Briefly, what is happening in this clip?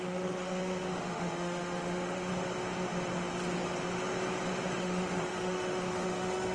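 A self-propelled Claas Jaguar forage harvester runs steadily, with a constant machinery drone and hum, as it chops silage maize and blows it through its spout into a silage truck driving alongside.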